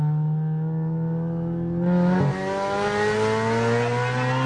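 Honda Civic SiR's swapped B20 VTEC four-cylinder engine accelerating hard, heard from inside the cabin, its pitch climbing steadily. About two seconds in the note turns suddenly louder and harsher as the VTEC crosses over, and it keeps rising until it drops away at the very end.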